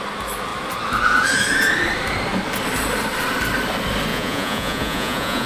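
Power Wheels ride-on toy car driving on a 20-volt battery: its electric drive motors and plastic gearboxes whine, with the plastic wheels rolling over wet pavement. The whine rises in pitch about half a second in as the car speeds up.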